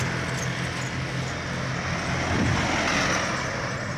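Diesel trucks driving past close by, a low steady engine note with tyre and road noise that swells as the nearer truck goes by about three seconds in, then eases as it pulls away.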